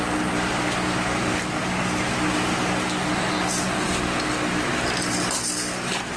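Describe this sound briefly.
A steady mechanical hum with a constant low tone, broken by a few short clicks and rustles.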